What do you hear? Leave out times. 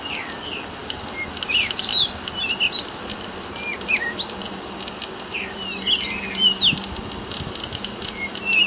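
A steady, high-pitched drone of insects, with many short bird chirps and whistles scattered over it throughout.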